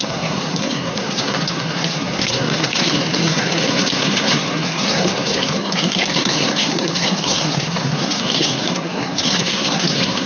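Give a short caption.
Water splashing and dribbling in a small paddling pool as a child plays in it, with many small splashes throughout.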